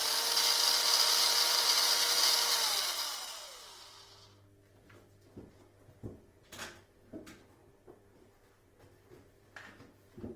My Dining Room, Reading, UK - DIY and washing machine
We have recently been redecorating our dining room to make more space for our work things and to make it a calmer colour. I wanted us to put up a lot of shelves and the only way to mount the batons is to drill through the old plaster into the brick walls; the bricks are very strong and so we need to use the hammer drill to get into them. In this recording you can hear Mark and then me doing stints of drilling, getting up and down off the ladder, and picking screws and rawlplugs off the mantelpiece. In the background, our washing machine is churning away. A very productive morning.